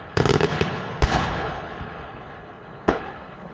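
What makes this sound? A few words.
fireworks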